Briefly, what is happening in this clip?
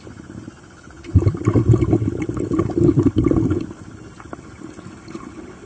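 Water sounds from underwater footage: scattered sharp clicks and taps.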